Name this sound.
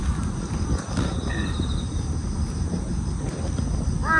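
crow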